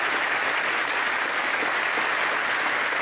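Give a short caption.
Large audience applauding steadily and loudly.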